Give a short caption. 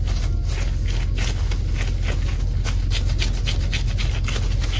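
Hands in black disposable gloves pressing and shaping a soft potato-and-chicken mash around a drumstick bone: soft, irregular rustling and crackling of the gloves with squishing of the mash, over a steady low hum.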